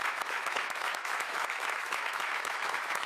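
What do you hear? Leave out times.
Audience applauding.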